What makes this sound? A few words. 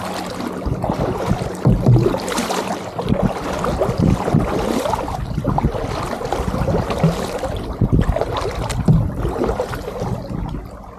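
kayak paddle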